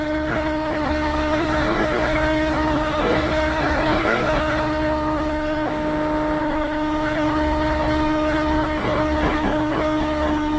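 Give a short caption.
RC flying wing's motor and propeller running in flight, heard from an onboard camera.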